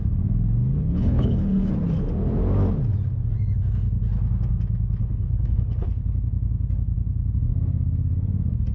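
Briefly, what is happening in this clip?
Polaris RZR side-by-side's twin-cylinder engine running on a trail.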